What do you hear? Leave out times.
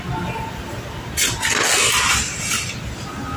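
Irregular short scrapes and rustles as a metal spoon scoops powdered porridge mix from a paper packet into a saucepan of milk and stirs it, with soft liquid sounds from the pan. Quiet gaps fall between the bursts.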